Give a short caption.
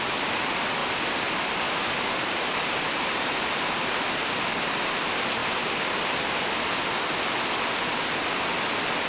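Waterfall's water pouring down its rock tiers, a steady rushing noise.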